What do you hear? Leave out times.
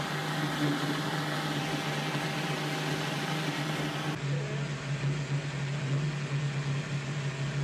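Homemade forced-air propane burner running steadily: an electric blower pushes air through a stainless steel combustion tube, giving a loud, even hiss of air and flame over a low steady hum. The flame is burning on its own with the spark plug unplugged.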